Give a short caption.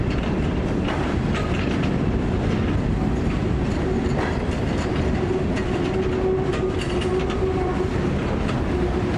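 Empty coal hopper cars of a freight train rolling by on a curve: a steady rumble with the clatter of wheels over the rail joints.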